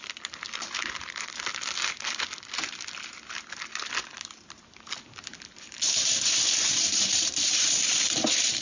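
Plastic zip-top bag crinkling as it is squeezed and handled, quiet at first and much louder from about five and a half seconds in.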